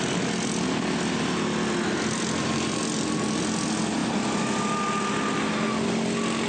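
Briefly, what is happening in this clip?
Several modified racing lawn mowers running hard around the track, their small engines' overlapping notes rising and falling in pitch as they come past and draw away.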